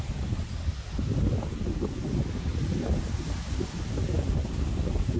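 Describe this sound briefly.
Sea breeze buffeting the microphone: a continuous, gusty low rumble.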